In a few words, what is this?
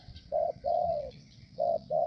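dove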